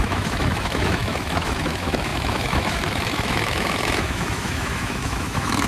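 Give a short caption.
Chopper motorcycles running at road speed: a steady engine rumble mixed with road and wind noise.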